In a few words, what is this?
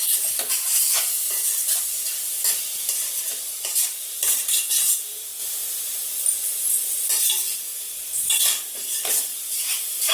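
spoon stirring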